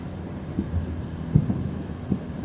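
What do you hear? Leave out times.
Fireworks going off in scattered sharp pops.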